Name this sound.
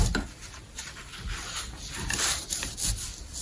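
paintbrush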